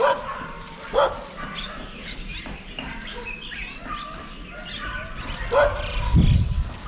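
A dog barking, three single barks about a second apart and again near the end. A bird chirps in a quick series in between, and a low rumble just after the last bark is the loudest sound.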